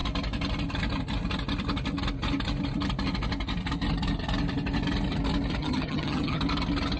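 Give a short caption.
Twin rebuilt engines of a 38 Donzi ZRC powerboat running on the trailer, exhausting through the stern drives with a garden hose supplying cooling water.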